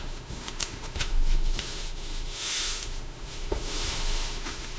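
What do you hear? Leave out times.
Hands handling trading cards and a sealed card box, with scattered soft rustles and scrapes.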